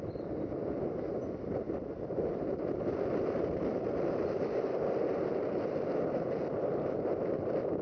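Electroputere LDE2100 (CFR 060-DA) diesel-electric locomotive's Sulzer diesel engine running steadily as it hauls an intermodal container train, a dense, even drone.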